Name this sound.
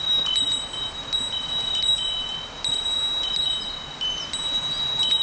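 bear bell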